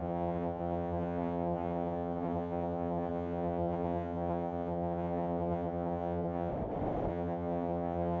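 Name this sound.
train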